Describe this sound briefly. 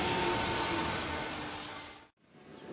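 Sanyo Electric Railway electric trains running into a station.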